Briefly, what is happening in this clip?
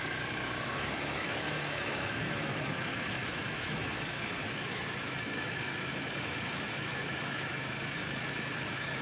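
Several ATV engines running steadily close by as the quad bikes ride in a group, with no clear revs or stops.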